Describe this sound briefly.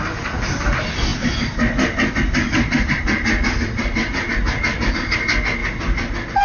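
Small steam tank engine dressed as Thomas the Tank Engine.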